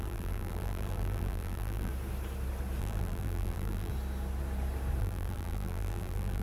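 The sailing yacht's inboard diesel engine running steadily under way, a constant low drone, with the rush of the bow wave along the hull.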